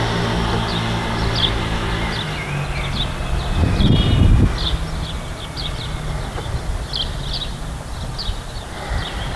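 Small songbirds chirping again and again, with a short trill about three seconds in, over a low steady hum. Loud low rumbles of wind on the microphone about three and a half seconds in.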